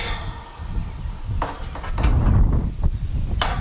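Automatic farm gate's lock clunking as it engages on the closed gate: three sharp knocks about a second and a half to two seconds apart, the first with a brief metallic ring. Wind rumbles on the microphone through the second half.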